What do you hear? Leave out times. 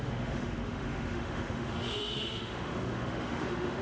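Road traffic noise: a steady roar.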